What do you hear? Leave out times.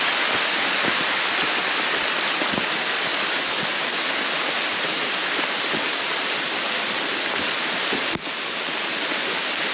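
Steady hiss of rain falling on the forest canopy and leaf litter, with a few faint drop ticks.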